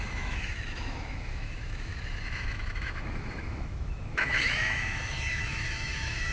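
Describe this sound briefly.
Micro electric RC airplane's brushless motor and propeller whining in flight, the pitch wavering and bending as it flies around and past. Low wind rumble on the microphone underneath, and one sharp click late on.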